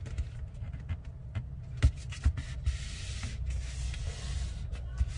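A sheet of paper rustling and sliding on a tabletop as hands fold it over and press the crease flat, with a few soft taps.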